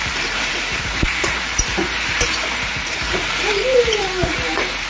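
Boiled taro corms frying in oil and spices in a kadai, sautéed before any water goes in: a steady sizzle with a few sharp clicks of a spatula against the pan as they are stirred.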